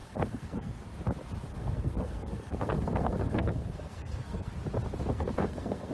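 Wind buffeting the microphone in irregular gusts over a low rumble from the ship and the sea on an open deck.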